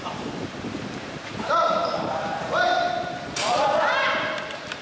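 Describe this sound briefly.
Basketball bouncing on an indoor court amid players' voices and shouts ringing in a large hall.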